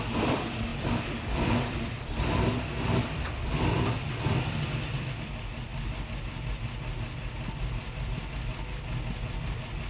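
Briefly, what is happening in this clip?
A vehicle engine running with a steady low rumble.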